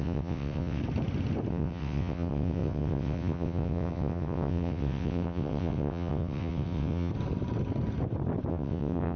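Motorcycle engine running at riding speed, with heavy wind rushing over the microphone.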